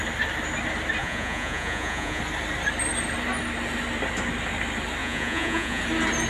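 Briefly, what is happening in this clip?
Hydraulic crawler excavators working a pile of broken stone: diesel engines running steadily under load with a steady high whine, and occasional knocks of stone and bucket.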